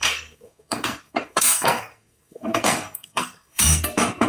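Hand-held spark gas lighter clicking repeatedly to light a gas stove burner, with a louder pop about three and a half seconds in as the burner catches.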